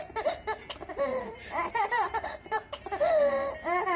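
A baby laughing in repeated short bursts of high squeals and giggles, with one longer drawn-out squeal about three seconds in.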